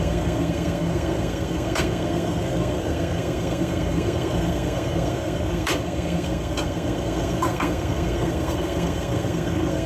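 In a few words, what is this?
cutlery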